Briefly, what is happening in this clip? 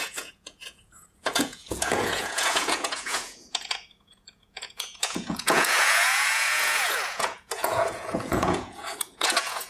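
Clicks, rattles and scrapes of plastic and chrome headlight parts being handled and pulled apart by hand.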